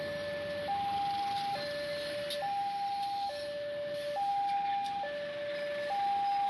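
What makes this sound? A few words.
level crossing alarm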